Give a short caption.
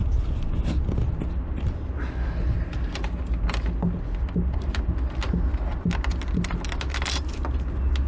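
Rope and stainless fittings on a sailboat's traveller being handled as a traveller line is changed: scattered light clinks and knocks of shackles and blocks.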